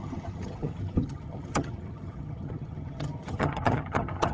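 Knocks and taps on a small fishing boat over a low, steady rumble of wind and water, busiest in the second half. Near the end comes a short cry that falls in pitch.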